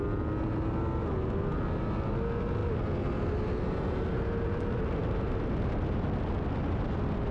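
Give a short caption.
BMW S1000RR race bike's inline-four engine heard from onboard at racing speed, with wind rush. The revs climb in steps through upshifts under throttle and fall away under braking, several times over.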